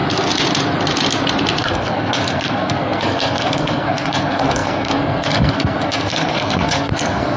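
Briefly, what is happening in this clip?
Plastic toys being handled, with scattered light clicks and clatter over a steady low hum, and two sharper knocks.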